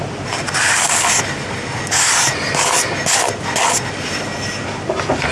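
Knife blade scraping and smearing charcoal paste across paper, five short scrapes in quick succession, the first the longest.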